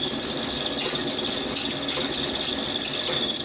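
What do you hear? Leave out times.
Small metal lathe turning a brass rod, the cutting tool giving a steady high-pitched squeal over the running machine.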